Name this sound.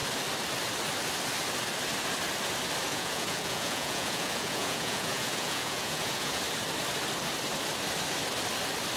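rain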